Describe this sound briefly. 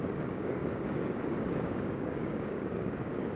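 Piaggio MP3 500 three-wheeled scooter riding along at a steady speed: even rush of wind and engine noise with no change in pitch or level.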